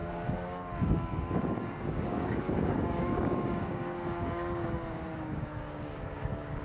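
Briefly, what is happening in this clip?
Saito FA-80 four-stroke glow engine turning a 13x6 propeller on an RC model airplane in flight.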